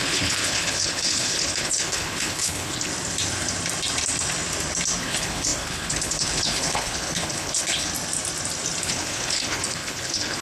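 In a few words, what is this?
frying oil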